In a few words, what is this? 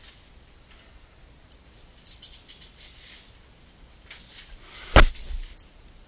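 drawing tool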